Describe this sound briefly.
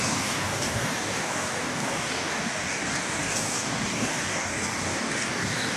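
Busy city road traffic.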